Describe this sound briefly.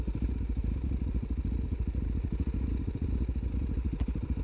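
Supermoto motorcycle engines idling at a standstill with an even, rapid thumping pulse.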